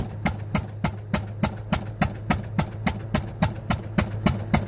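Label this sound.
pumpjack engine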